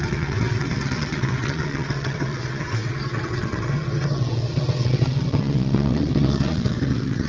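A small engine running steadily, getting somewhat louder about four and a half seconds in and easing off near the end.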